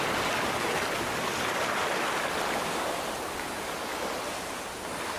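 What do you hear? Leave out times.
Sea waves breaking and washing up a pebble shore, swelling and ebbing slowly.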